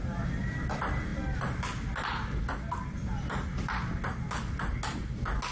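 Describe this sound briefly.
Table tennis rally.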